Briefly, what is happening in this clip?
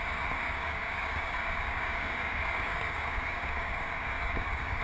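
Steady rush of wind and tyre noise while riding a road bike, picked up by a handlebar-mounted camera, with low rumble and a few short bumps from the road surface.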